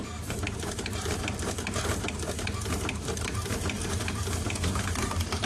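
Four-head automatic component insertion machine running: rapid mechanical clicking and clattering of the insertion heads, several clicks a second, over a steady low machine hum.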